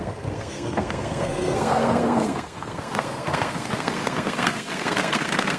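Motorcycle riding in traffic: wind rushing over the microphone along with engine and road noise. A short louder patch with a pitched tone comes about one and a half seconds in.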